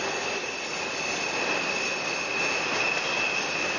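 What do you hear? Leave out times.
Freight train of tank cars rolling through a sharp curve, its steel wheel flanges squealing against the rail in one steady, high-pitched squeal over the rolling rumble of the cars.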